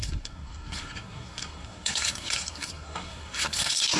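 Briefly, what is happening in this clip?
Rummaging through a curbside trash cart: plastic bags rustling and hard items clattering and clinking in quick, irregular knocks.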